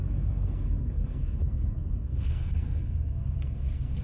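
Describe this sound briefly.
Low, steady rumble of a car heard from inside the cabin as it moves slowly in traffic.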